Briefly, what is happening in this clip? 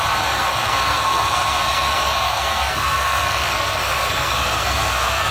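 Handheld electric heat gun running steadily, its fan whining, as hot air is blown over freshly poured epoxy resin to bring up cells and lacing.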